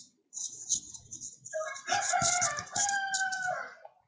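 A long pitched animal call, held in two steady parts with a short break between them, starting about two seconds in and lasting nearly two seconds.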